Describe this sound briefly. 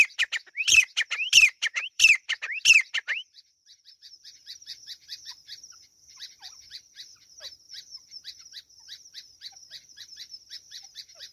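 Grey francolin calling loudly.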